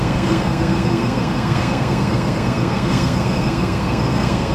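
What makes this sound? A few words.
ground equipment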